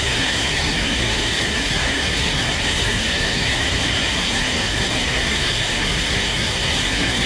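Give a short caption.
Mountain river in spate, fast white water rushing in a steady, even roar.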